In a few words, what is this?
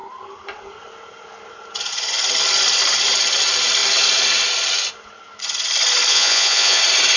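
wood lathe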